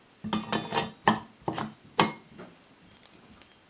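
About six sharp clinks and knocks, some ringing briefly, between half a second and two and a half seconds in: metal parts handled on a wooden workbench as the chimney and burner are set in place on a model hot air engine.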